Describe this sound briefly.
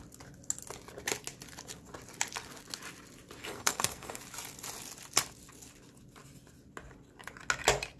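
Plastic shrink-wrap being cut with a knife and peeled off a cardboard trading-card box, crinkling and tearing in irregular crackles, with a few handling knocks on the box.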